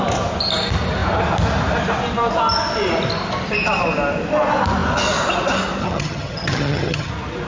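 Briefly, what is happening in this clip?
Basketball game on a wooden court in a large echoing sports hall: a ball bouncing, sneakers squeaking in short high chirps, and players' voices calling out.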